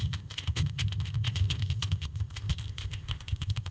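Fast typing on a computer keyboard, a steady run of keystrokes several a second, as a sentence is typed out.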